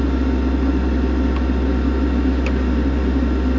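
Steady low mechanical hum that holds level throughout, with a couple of faint light ticks in the middle.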